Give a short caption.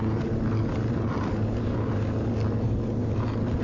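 Snowmobile engine running steadily under way over snow.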